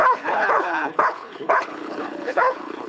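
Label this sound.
dog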